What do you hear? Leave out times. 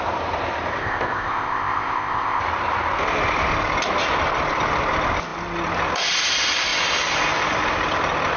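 Truck engines and fuel-pumping machinery running steadily during refuelling.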